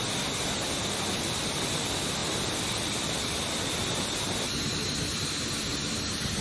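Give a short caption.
F-15C Eagle's Pratt & Whitney F100 turbofan engines running during a hot refuel: a loud, steady rushing hiss with a high whine.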